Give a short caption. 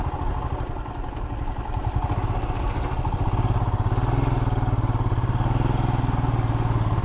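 Motorcycle engine running steadily while the bike is ridden.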